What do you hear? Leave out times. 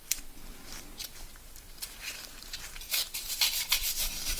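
Rubbing and scrubbing dirt off the inside of an opened mobile phone, in irregular strokes with short pauses.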